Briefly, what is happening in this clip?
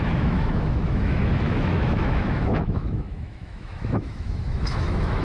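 Wind buffeting the camera microphone.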